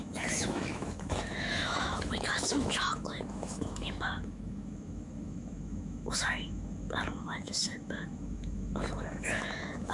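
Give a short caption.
Close-up ASMR whispering, broken by scattered short clicks and taps as a cardboard chocolate box is handled.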